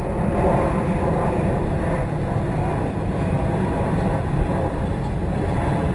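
Steady low rushing noise of a pedal-driven fishing kayak under way on a river, water along the hull and wind on the camera mount.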